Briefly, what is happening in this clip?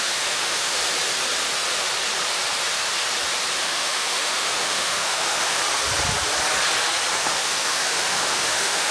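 Steady rush of flowing water, like a creek or small waterfall.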